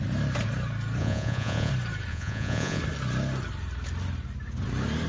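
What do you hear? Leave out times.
Side-by-side UTV engine revving up and down under load as it crawls over rocks.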